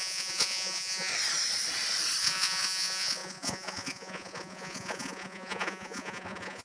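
Small narrow-gauge steam locomotive letting off steam: a loud, steady hiss that weakens sharply about three and a half seconds in, carries on more quietly, and cuts off abruptly shortly before the end.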